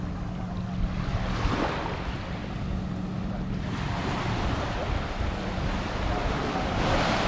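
Small waves washing up on a sandy beach, swelling about one and a half seconds in and again near the end, over wind rumble on the microphone and a steady low hum.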